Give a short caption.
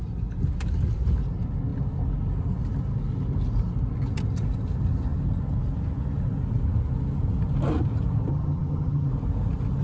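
Steady low rumble of a car's engine and tyres on wet pavement, heard from inside the cabin while driving.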